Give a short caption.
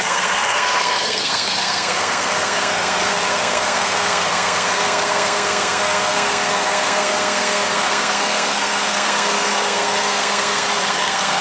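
Ingersoll Rand G170 diesel generator's John Deere 6.8-litre diesel engine running steadily at a constant speed, with no change in pace.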